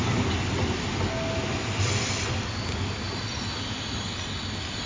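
Trenitalia Frecciarossa ETR 700 high-speed electric train rolling slowly along the platform and braking to a stop. Its low rumble fades, with a faint thin brake squeal and a short hiss about two seconds in.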